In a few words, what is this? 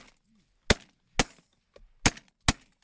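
shotgun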